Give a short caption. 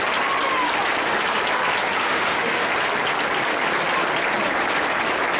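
Crowd applauding, a steady sustained clapping that keeps up without a break.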